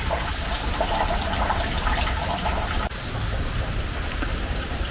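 Water trickling and splashing, with many small irregular ticks.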